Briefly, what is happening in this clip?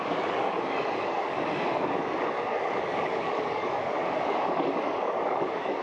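Indian Railways passenger coaches passing close by at speed.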